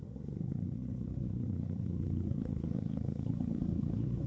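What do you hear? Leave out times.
Honda CB600F Hornet's inline-four engine pulling away and accelerating through the gears.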